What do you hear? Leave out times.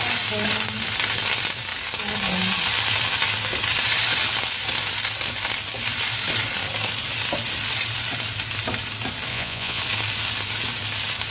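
Cut long beans tipped into a hot oiled wok of fried tempeh and aromatics.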